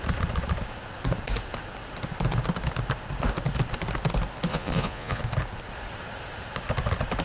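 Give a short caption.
Typing on a computer keyboard: irregular runs of keystrokes with short pauses between them.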